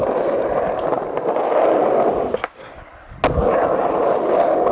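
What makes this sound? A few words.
skateboard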